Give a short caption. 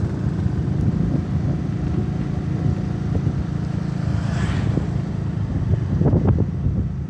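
Motorcycle engine running steadily while riding along a road, with passing motorbikes.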